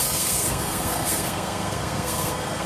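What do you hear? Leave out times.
Charcoal extruder line running: a steady machine hum with constant motor tones under a rubbing, scraping noise.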